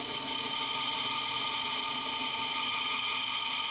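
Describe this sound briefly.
Belt grinder running at a very slow belt speed with a narrow 3M Trizact finishing belt, grinding a small rubber way-wiper piece bonded to a stainless steel strip: a steady hiss.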